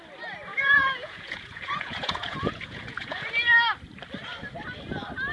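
Bottlenose dolphin splashing at the surface right beside a small inflatable boat, under children's excited chatter and exclamations.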